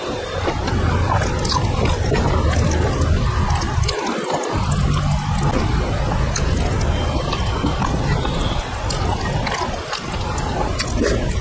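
Close-miked chewing and wet mouth clicks as a man eats rice by hand, with scattered small clicks of fingers gathering food on the plate.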